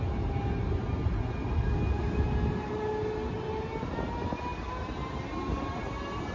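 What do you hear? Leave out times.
JR Freight EF510 electric locomotive pulling a freight train away from a standstill, with a low rumble throughout.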